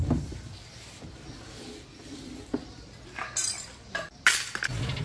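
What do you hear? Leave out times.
A series of irregular knocks and clicks.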